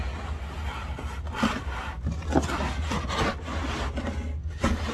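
Rigid foam packing blocks rubbing and scraping against each other and the sewing machine as they are worked off, in an irregular run of scratchy scrapes.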